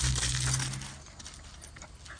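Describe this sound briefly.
Dog panting while it paws at a cloth towel on gravel, with rustling of the cloth and scuffing on the stones.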